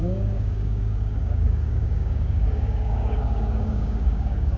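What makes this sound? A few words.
car engine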